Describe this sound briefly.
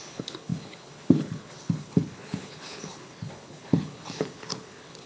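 Marker pen writing on a whiteboard: a run of soft, irregular taps as the tip strikes and lifts from the board, with a few faint short scratches.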